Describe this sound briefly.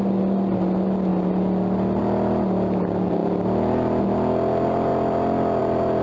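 Hobby stock race car engine, heard from inside the cockpit running hard at racing speed.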